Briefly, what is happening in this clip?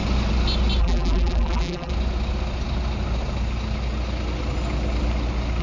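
Heavy crawler excavator's diesel engine running steadily under hydraulic load.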